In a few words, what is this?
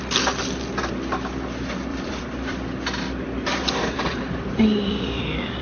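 handling noise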